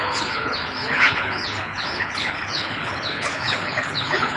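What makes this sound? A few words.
bird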